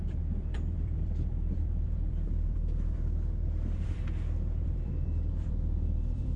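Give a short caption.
Interior of a tram standing at a stop: a steady low equipment hum.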